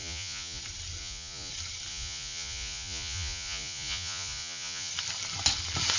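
Chopped onions sizzling in hot oil in a stainless steel pan. About five and a half seconds in, a steel spoon starts stirring them: the sizzle gets louder, with clicks and scrapes against the pan.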